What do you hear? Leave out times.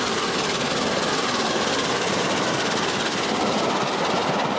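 Peppercorn A1 Pacific steam locomotive 60163 Tornado passing through with its train of coaches.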